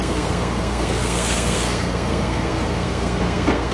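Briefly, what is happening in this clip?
Steady hum of banknote-paper reel-handling machinery in a paper mill.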